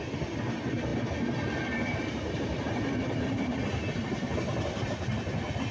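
Indian Railways passenger coaches rolling past close by: a steady rumble of wheels on the track with a dense, irregular clatter.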